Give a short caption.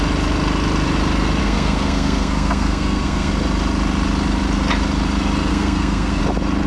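A fishing boat's engine running steadily, an even drone with no change in speed.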